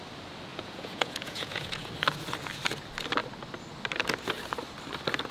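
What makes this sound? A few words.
paper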